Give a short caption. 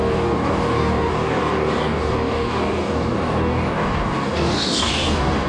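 An electric go-kart at racing speed heard from on board: a motor whine that rises and falls with speed over steady rolling and wind noise.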